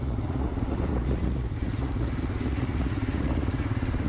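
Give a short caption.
A motor vehicle's engine running steadily while on the move, with road and wind noise.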